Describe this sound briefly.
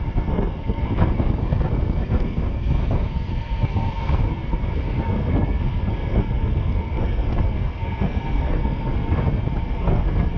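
Steady running noise of a moving vehicle.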